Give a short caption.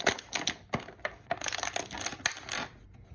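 Action figure packaging being handled as the figure and its accessories are pulled out.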